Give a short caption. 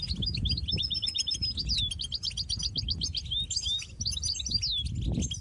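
Goldfinch singing: long runs of fast twittering and trills.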